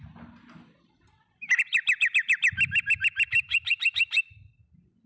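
Green leafbird (cucak ijo) singing: a fast, loud run of about twenty short, sharp notes, roughly seven a second, starting about one and a half seconds in and lasting under three seconds.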